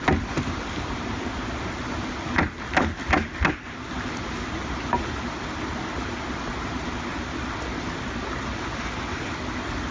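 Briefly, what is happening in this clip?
Wooden baton striking the spine of a full-tang bushcraft knife to drive the blade through a branch (battoning): sharp knocks in quick runs of three to six strokes, with long pauses between the runs.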